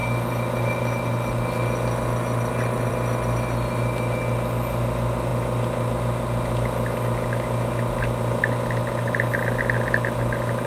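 Espresso machine pump humming steadily during a shot, with faint light ticking over the last few seconds as espresso begins dripping into the cup.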